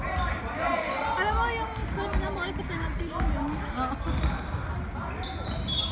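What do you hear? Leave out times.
Basketball bouncing on a sports-hall floor amid players' shouts and calls, everything echoing in the large hall.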